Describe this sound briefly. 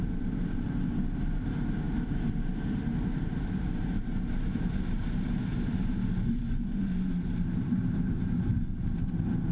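Mazda2's 1.5-litre four-cylinder engine running hard at track speed, heard from inside the cabin along with road and wind noise. The drone holds steady, broken by a few brief dips.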